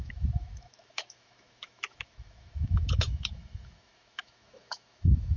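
Computer keyboard keystrokes: about ten sharp, irregular clicks as a short terminal command is typed and entered. Low muffled rumbles come and go in between.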